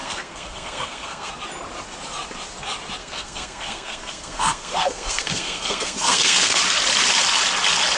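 Water poured from a bucket into a pan, a steady splashing pour that starts about two-thirds of the way in. Before it there are faint short calls from Muscovy ducks and small rustles.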